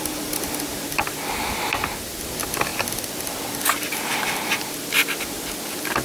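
A few sharp clicks, four in all with the second the loudest, and soft scratchy rustling over a faint steady outdoor background.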